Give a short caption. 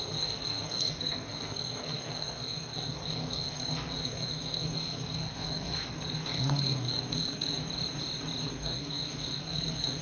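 Crickets chirping.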